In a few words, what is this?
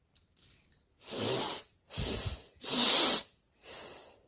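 nose sniff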